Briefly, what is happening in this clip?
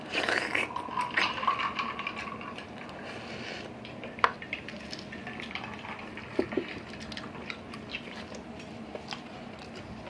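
Eating and handling balut (fertilised duck eggs): soft wet mouth sounds and shell handling, with scattered sharp clicks of eggshell being peeled and a spoon against a bowl.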